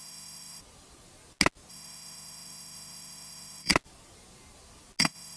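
Computer mouse button clicking three times against near silence, each click a quick double tick, spaced unevenly.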